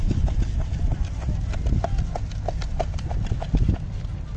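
Spoon clacking rhythmically against a plastic mug as puffed rice and masala are tossed and mixed in it for jhal muri, about three clacks a second. A steady low rumble of wind on the microphone runs underneath.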